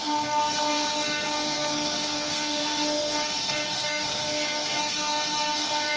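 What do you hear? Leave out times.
1325 CNC router's spindle whining steadily as its bit cuts into a wooden board, over a constant hiss of cutting.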